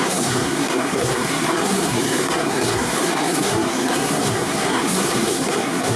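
A 600 HP Snow four-stroke, double-acting gas pipeline compressor engine running, with a steady, rhythmic clatter about twice a second over a low rumble.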